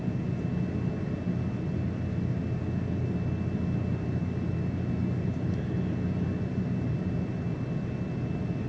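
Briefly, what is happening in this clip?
Steady cabin noise inside a Boeing 787-9 on descent: a low, even rumble of airflow and its Rolls-Royce Trent 1000 engines, with a faint steady high tone above it.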